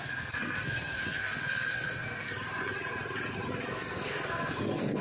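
Cargo truck engines labouring up a steep grade, a steady mechanical rumble with a short louder surge near the end.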